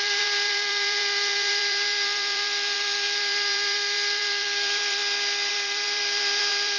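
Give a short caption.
Dremel rotary tool with a cut-off wheel running at a steady high whine while cutting through an aluminium tab.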